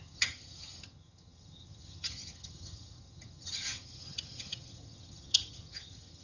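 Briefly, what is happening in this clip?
Scattered plastic clicks and snaps as the plastic case of a Ram active grille shutter motor is prised apart and handled, its clips releasing, with light taps and rubbing between.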